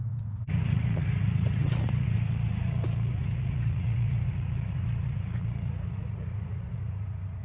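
Steady low outdoor rumble with a hiss over it, like distant traffic or wind. It switches on abruptly about half a second in and cuts off just as abruptly near the end, leaving a quieter low hum underneath.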